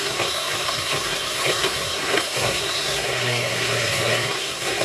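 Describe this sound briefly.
Electric hand mixer running steadily, its twin beaters whisking egg whites and sugar into a foam for a sponge cake batter.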